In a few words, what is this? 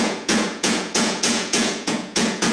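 chipping hammer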